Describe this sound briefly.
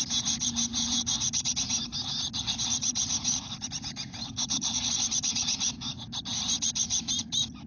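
Chickadees inside a nest box giving rapid, high-pitched pulsing calls.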